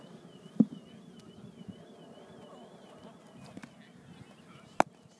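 A sharp crack of a cricket ball struck off a yellow training bat about five seconds in, after a duller knock about a second in.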